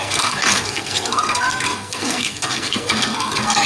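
A spatula stirring sugar and water in a metal pan, with repeated short scrapes and clicks against the pan as the sugar dissolves for a one-string syrup.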